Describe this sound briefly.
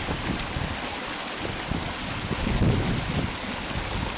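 River water rushing: a loud, steady hiss of flowing water.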